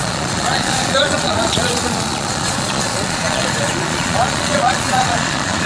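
Steady low drone of the 140-ton railway breakdown crane's diesel engine running while it holds a loaded wagon aloft during a load test, with workers' voices calling faintly now and then.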